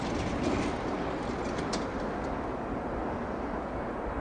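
A train running past on the line: a steady rumble and rush with a few short, high ticks in the first two seconds. The upper part of the noise dies away after that, leaving the low rumble.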